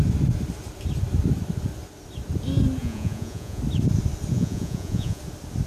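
Wind buffeting the microphone in irregular low rumbling gusts, with a few faint short bird chirps above it.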